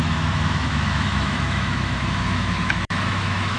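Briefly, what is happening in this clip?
Diesel engines of a farm tractor and a rice combine harvester running steadily.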